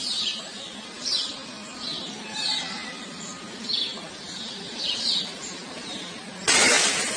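Small birds chirping at a steady pace, then a single loud rifle shot about six and a half seconds in that dies away over about a second, followed by a faint click.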